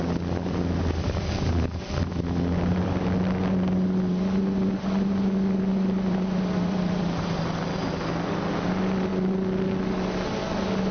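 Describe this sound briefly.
DJI Phantom quadcopter's motors and propellers buzzing through takeoff and climb, heard from the camera mounted on the drone.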